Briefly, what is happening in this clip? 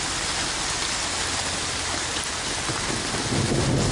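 Steady rain falling on a hard surface.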